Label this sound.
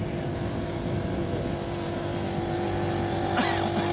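quad bike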